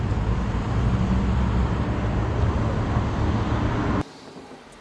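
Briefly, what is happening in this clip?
Street traffic.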